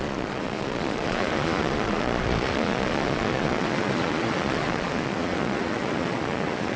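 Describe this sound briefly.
Sea waves washing on the shore in a steady rushing hiss that swells now and then, with wind buffeting the microphone.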